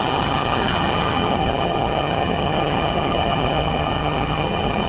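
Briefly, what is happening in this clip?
Electric metro train at the platform.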